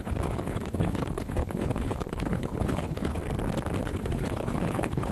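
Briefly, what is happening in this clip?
Motorboat engine running steadily with the boat under way, mixed with wind noise on the microphone.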